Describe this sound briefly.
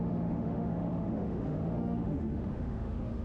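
Jet ski engine running under way over a steady rushing noise.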